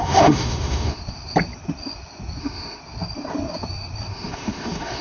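A brief burst of ratchet and metal handling noise as the transmission pan drain plug is tightened, then crickets chirping in a steady high pulse, with faint glugging of used transmission fluid poured from a drain pan into a plastic jug.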